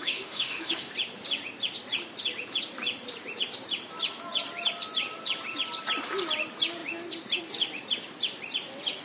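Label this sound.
bird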